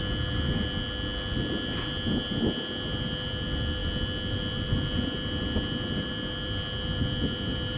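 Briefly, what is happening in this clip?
X 76500 diesel AGC railcar rolling slowly into the station: a low, steady rumble of engine and wheels. Under it runs a steady electrical hum made of several fixed tones.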